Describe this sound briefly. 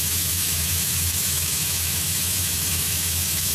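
Chicken drumsticks sizzling steadily on a ridged grill pan, with a low steady hum beneath.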